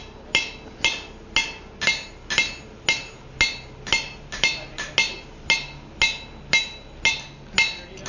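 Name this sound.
hammer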